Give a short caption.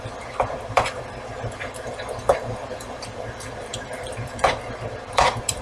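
Cooking utensil tapping and scraping against a nonstick skillet as pieces of sausage are stirred and flipped: irregular light clicks.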